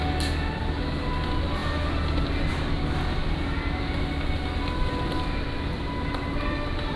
烏崁里, Magong City - In the temple
In the temple, Small village, Traffic Sound
23 October 2014, 17:32